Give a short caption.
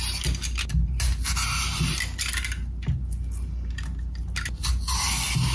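Kitchen dishes and utensils being handled, with scattered clinks and clicks.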